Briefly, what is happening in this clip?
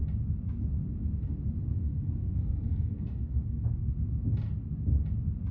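Inside a Class 810 diesel railbus train pulling away: a steady low rumble of engine and running gear that grows a little louder as it gathers speed, with short clicks and clacks from the wheels over rail joints and points.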